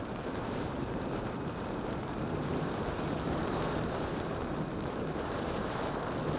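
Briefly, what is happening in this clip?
Onboard audio from an E-flite Apprentice electric RC trainer plane in flight: heavy wind rush over the microphone.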